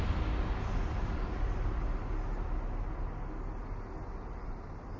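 A steady low rumbling noise that slowly fades, followed near the end by a short rising whoosh.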